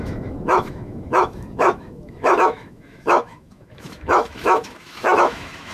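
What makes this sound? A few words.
dog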